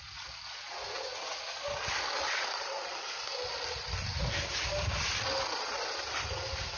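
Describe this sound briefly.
Toy remote-control car running over rough concrete.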